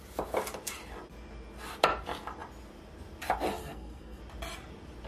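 Kitchen knife cutting small potatoes into quarters on a wooden cutting board: a handful of sharp knocks of the blade against the board, the loudest about two seconds in.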